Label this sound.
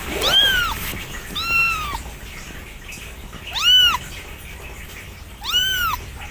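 kitten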